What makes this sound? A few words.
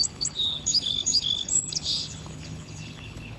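bird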